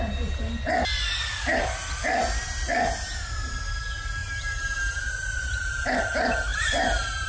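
A dog barking: five barks over about three seconds, then three more about six seconds in. A faint, steady high whine runs underneath.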